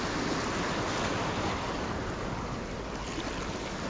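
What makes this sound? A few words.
sea waves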